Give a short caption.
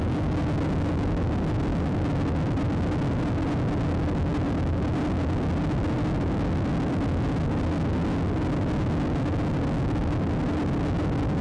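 Loud, steady cabin noise of a Boeing 737-800 in flight: the CFM56-7B jet engines' low hum blended with the rush of air over the fuselage.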